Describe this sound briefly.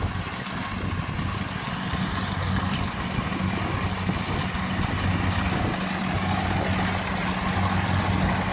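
Kubota DC70 Plus combine harvester's diesel engine and threshing machinery running while it cuts rice: a steady low engine hum under a rushing mechanical noise.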